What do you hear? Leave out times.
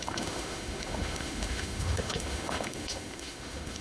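Clinks and clanks of a metal cooking pot and its lid.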